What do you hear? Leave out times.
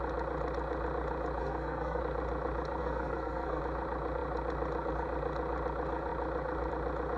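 Light aircraft's piston engine idling steadily, an even, unchanging drone.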